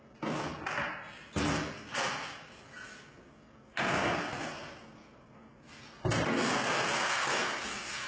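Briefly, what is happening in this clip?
A few sudden thuds or slams, each trailing off.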